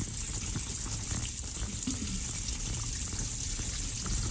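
Old, sludgy coolant gushing and splashing out of a freshly unblocked engine-block drain hole on a 5.9 Magnum V8, running steadily throughout. It splashes onto the waterproof GoPro housing, which adds a heavy low rumble.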